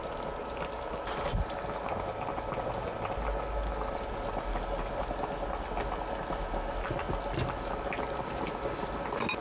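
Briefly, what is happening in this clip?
Food cooking in a pot on the stove: a steady hiss and bubbling, with several sharp clicks of utensils or a lid.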